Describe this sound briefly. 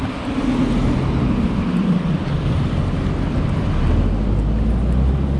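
City street traffic.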